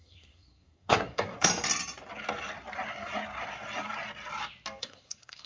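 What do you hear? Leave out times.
Steel spoon and ladle clinking against stainless-steel vessels as a bowl is emptied into a pot of milk, in several short clusters of knocks.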